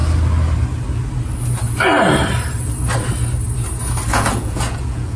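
A seized anode rod being wrenched on top of a water heater, with the whole tank shifting: one loud falling creak about two seconds in, then a few light knocks. A steady low hum runs underneath.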